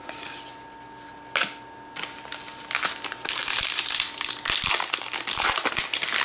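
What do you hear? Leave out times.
Foil wrapper of a 2016 Topps WWE Undisputed trading-card pack being crinkled and torn open by hand.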